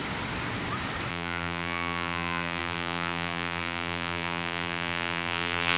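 Sea surf on a sandy beach: a steady wash of breaking waves, swelling to a louder hiss near the end as a wave's foam rushes in close.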